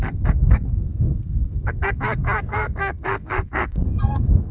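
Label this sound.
goose calls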